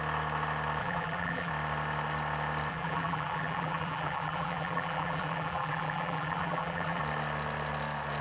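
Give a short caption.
Vehicle engine running steadily under way on a winding downhill road, over a constant rush of wind and road noise.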